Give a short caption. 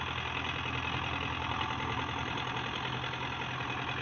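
Tractor diesel engines running steadily under load, moving a heavily loaded sugarcane trolley.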